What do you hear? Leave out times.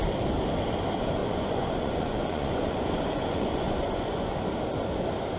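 Ocean swell washing over the rocks below, a steady rushing with no breaks, mixed with wind rumbling on the microphone.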